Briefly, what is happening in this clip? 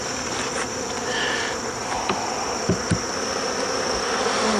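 Honeybees buzzing steadily over an open hive as frames covered in bees are handled.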